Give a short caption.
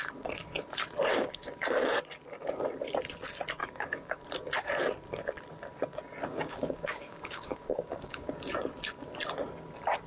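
Close-miked chewing and biting of braised pork knuckle, with gloved hands pulling the meat apart: a dense run of short wet clicks and smacks, with a few louder, longer tearing and smacking stretches.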